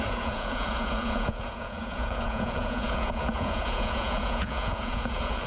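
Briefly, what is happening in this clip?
Dog sled running over a packed snow trail: a loud, steady rushing and scraping noise from the runners on the snow, with a few light knocks from the sled.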